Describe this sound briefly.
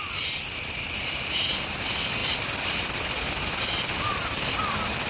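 Steady, high-pitched insect chorus of several layered tones, of crickets and cicadas, with faint short chirps now and then.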